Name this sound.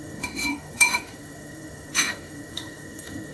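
spoon and bowl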